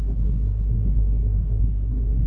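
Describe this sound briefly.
Volvo excavator's diesel engine running steadily, a deep even rumble heard from inside the operator's cab.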